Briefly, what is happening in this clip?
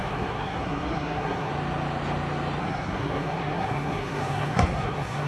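Passenger train rolling slowly into a station platform.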